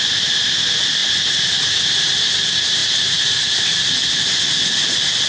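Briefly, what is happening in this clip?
Steady chorus of forest insects, a constant high-pitched shrill drone that does not let up.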